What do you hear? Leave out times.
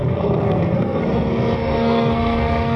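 A live stoner-metal band at club volume: heavily distorted electric guitars and bass with drums.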